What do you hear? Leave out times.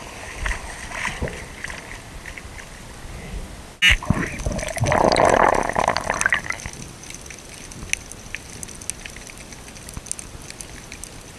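Choppy sea water at the surface, a sharp click as the camera goes under.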